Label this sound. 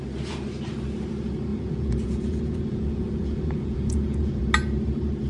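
spoon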